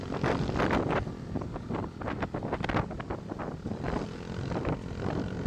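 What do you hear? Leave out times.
Scooter engines running at road speed under heavy wind buffeting on the microphone, the wind surging and easing in irregular gusts.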